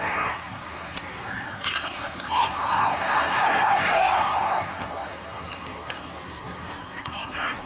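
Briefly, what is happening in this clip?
Voices calling out across a baseball field in several bursts. A few sharp pops of a baseball smacking into a leather glove come through.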